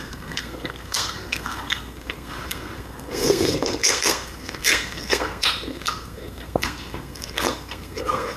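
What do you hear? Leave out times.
A person biting kernels off a sauce-dipped corn on the cob and chewing.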